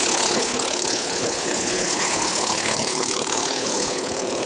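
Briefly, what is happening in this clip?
Several racing go-kart engines running on track, their pitch rising and falling as they accelerate and brake through the corners, with more than one kart heard at once.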